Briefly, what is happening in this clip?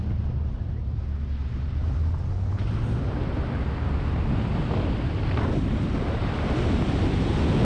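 BMW car being driven on a track: the engine drones and rises and falls in pitch as the car speeds up and slows, under heavy rushing wind and tyre noise.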